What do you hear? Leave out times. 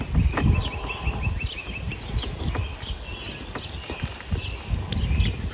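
Fillet knife cutting along the Y-bones of a northern pike, with faint scattered clicks and scrapes as the blade runs against the bones.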